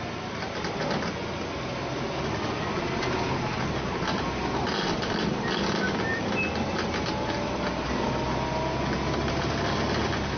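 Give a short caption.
Cabin sound of a 2010 NABI 40-SFW suburban transit bus under way, its Cummins ISL9 diesel running with a steady low drone. A faint whine rises slowly as the bus picks up speed.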